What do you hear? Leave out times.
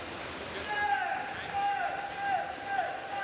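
Steady indoor pool-hall noise.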